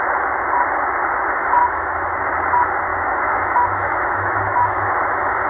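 RWM Moscow time signal on 9996 kHz heard through a Tecsun H-501X portable shortwave receiver in lower sideband: short, high beeps about once a second, the station's time pips, over a steady hiss of shortwave static.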